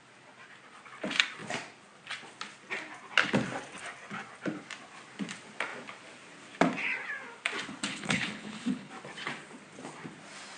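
A dog and a cat scuffling on a hardwood floor: irregular knocks and scrapes of paws and claws on the wood, with a short falling cat cry about seven seconds in.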